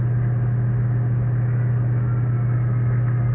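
Steady low electrical hum on the lecture recording, with no voice over it. It is the humming that the microphone setup is picking up, a fault in the mic chain. There is a faint click near the end.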